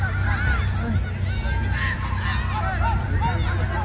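Many children's voices calling and shouting across a football pitch in short, overlapping cries, over a steady low rumble.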